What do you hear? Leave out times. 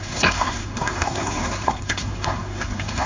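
Golden retriever crunching and chewing a dried, puffed pig-snout treat, with irregular crackly crunches throughout, over a steady low hum.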